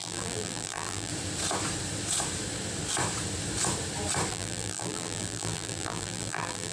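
Kitchen knife slicing an onion on a cutting board: a dozen or so crisp knocks of the blade hitting the board, about one every two-thirds of a second, the loudest near the end.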